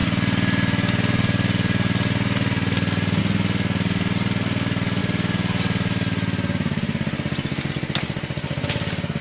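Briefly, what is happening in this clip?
Small engine of a motorized hauling cart running steadily while it carries a heavy load of oil palm fruit bunches.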